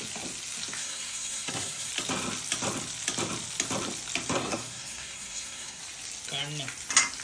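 Chicken tikka pieces sizzling as they deep-fry in hot oil in a kadai, with a metal spoon scraping and knocking against the pan as pieces are lifted out, several strokes between about one and a half and four and a half seconds in.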